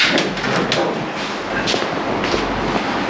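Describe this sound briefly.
A series of light clicks and knocks as the bonnet of a Lancia Delta Integrale is unlatched and lifted open.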